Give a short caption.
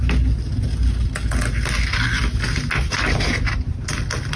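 Scissors cutting through a folded sheet of printer paper in a run of short, faint snips.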